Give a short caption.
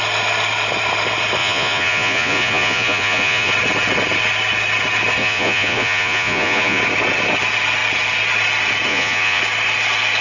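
New Holland 8080 combine harvester running steadily while cutting and threshing grain: a constant engine drone mixed with the whir and rattle of its threshing machinery.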